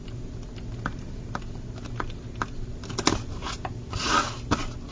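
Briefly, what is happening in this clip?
A pen scratching and ticking on notebook paper as lines are ruled and written.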